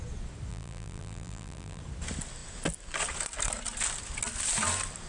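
A blade chopping at bamboo shoots at the base of a bamboo clump. A sharp strike comes about three seconds in, followed by a quick run of chops and knocks.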